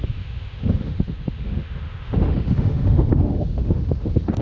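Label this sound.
wind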